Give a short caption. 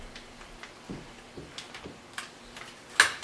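A long-nosed utility lighter clicking at the mouth of a plastic Ziploc bag: two loud sharp clicks.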